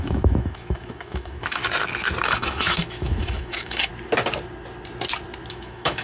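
Plastic blister packaging being torn open and pulled off its cardboard card, crinkling and crackling, with a denser burst of crinkling about one and a half seconds in. A few sharp clicks follow as the freed diecast car and its packaging are handled.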